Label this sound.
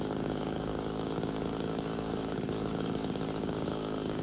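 chainsaw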